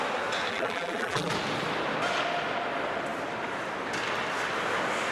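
Ice hockey play in an indoor rink: a steady hiss of skates on the ice with a few sharp knocks of sticks and puck, the clearest about one and a half seconds in.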